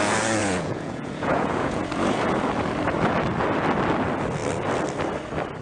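Dirt bike engine revving up and down as it is ridden over a rough motocross track, heard from an onboard camera. After about a second and a half the engine is buried under a rough rush of wind and rattling knocks.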